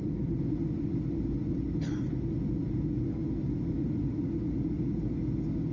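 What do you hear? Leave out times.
Steady cabin noise of a Boeing 737-800 on its descent, heard from a window seat over the wing: the CFM56-7B jet engines and the airflow make a dense, even low rumble with a faint steady hum.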